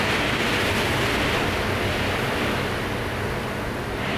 Daren St., Tamsui Dist., New Taipei City - typhoon
typhoon, wind
Zoom H2n MS+XY
New Taipei City, Taiwan, 28 September 2015